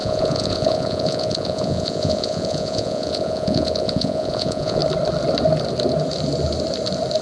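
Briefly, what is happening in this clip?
Steady underwater ambience heard through an underwater camera housing: a constant hiss and hum with faint scattered clicks.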